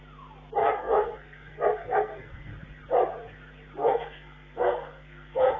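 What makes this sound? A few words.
dog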